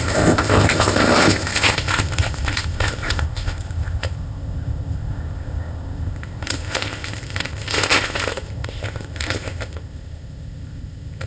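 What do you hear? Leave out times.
Plastic and foil snack bags crinkling as they are handled and turned over, in four stretches of rustling separated by short pauses.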